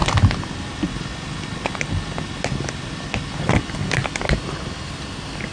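A cat gnawing and licking a pink plastic bristle brush, its teeth and the brush making scattered sharp clicks and taps, most of them between about one and a half and four and a half seconds in.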